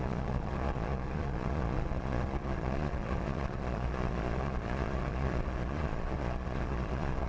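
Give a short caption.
2016 Mazda MX-5 Club's 2.0-litre four-cylinder engine running under way at track speed, with steady road and wind noise, heard from inside the cabin. The sound stays loud and even throughout.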